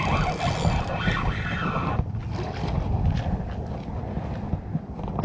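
Wind buffeting the microphone in a steady low rumble, over the whir of a spinning reel being cranked to bring in a fish. The reeling stops a little over one and a half seconds in.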